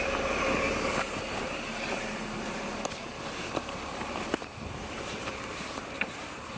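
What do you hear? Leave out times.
A taxi's car engine running close by, steady, with scattered small clicks and rustles from the handheld phone.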